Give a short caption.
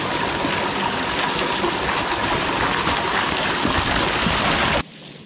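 A thin stream of spring water falling off a rock face and splashing into a plastic water can as it is filled.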